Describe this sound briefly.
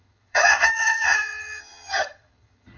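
Roosters crowing one after another, about a dozen drawn-out cock-a-doodle-doos from different birds, each cut off abruptly as the next begins.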